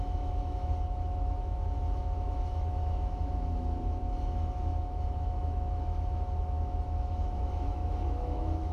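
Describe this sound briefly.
Race car running at speed on track, heard from inside the car: a dense, steady low engine and road drone with a constant whine above it.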